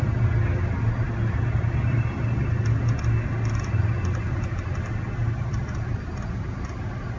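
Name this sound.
car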